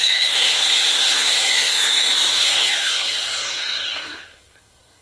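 DeWalt 12-inch sliding compound miter saw with a Diablo 44-tooth blade running at full speed with a steady high whine as it makes a 45-degree cut through maple. About three seconds in the trigger is released, and the whine falls in pitch as the blade spins down, dying away about four and a half seconds in.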